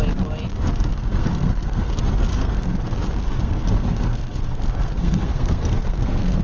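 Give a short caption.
Steady low road and engine rumble inside a moving car.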